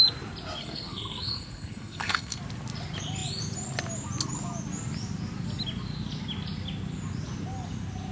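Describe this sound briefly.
A duckling dangling on a fishing line as live bait gives high, shrill distress peeps.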